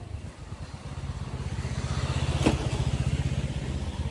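Low engine rumble of a passing motor vehicle, likely a motorbike. It grows louder to a peak a little past halfway, where there is one sharp click, then eases off.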